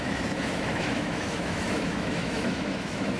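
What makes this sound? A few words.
freight train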